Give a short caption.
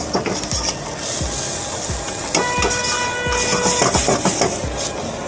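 Vegetables stir-frying in a wok over a gas flame: steady sizzling, with a metal ladle scraping and knocking against the wok many times.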